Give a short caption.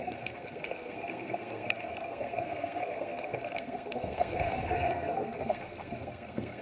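Muffled underwater sound through a camera housing: scuba divers' exhaled bubbles gurgling over a low rumble, swelling louder a few times, with scattered faint clicks.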